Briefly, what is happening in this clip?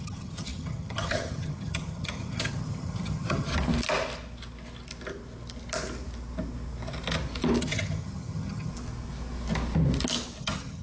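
Old cane and dried glue being scraped and pried out of the groove of a bamboo chair-back frame with a screwdriver, and old strips pulled free.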